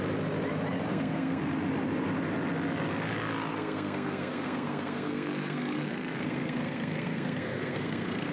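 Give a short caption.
A pack of dirt-track karts with small four-stroke single-cylinder clone engines racing together. The engines wail continuously, their pitch rising and falling as the karts pass and go through the turns.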